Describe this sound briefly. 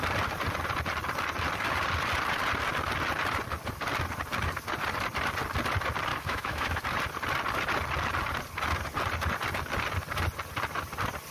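Speedboat under way: the engine's steady low drone under the loud rush of water and wind against the microphone.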